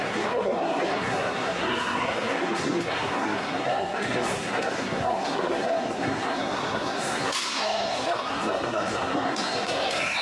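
Indistinct voices of players and spectators echoing in a gymnasium, with a few sharp smacks on top, the loudest about seven seconds in. A brief high steady tone sounds near the end.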